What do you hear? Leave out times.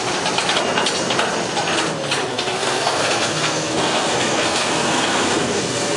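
Aluminum walking floor of a trailer running: the slats slide and clack in a steady, continuous clatter of knocks, with a wavering hum underneath.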